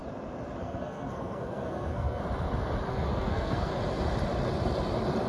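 Force Gurkha SUV driving on a dusty dirt track, a steady rumble of engine and tyres that grows gradually louder as it comes closer.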